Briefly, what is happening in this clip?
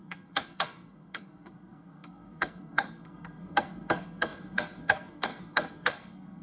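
Small hammer tapping on a thin steel tube being shaped for a chainsaw muffler.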